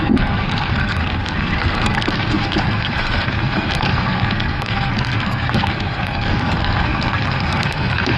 Šlavantai, Lithuania - Ants marching along a twig
Dual contact microphone recording of a twig, with a line of ants marching along back and forth. Impact of wind pressure can also be heard.